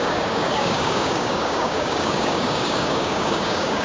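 Sea surf on a sandy beach, heard right at the water's edge: small waves breaking and washing up the sand in a steady rushing wash.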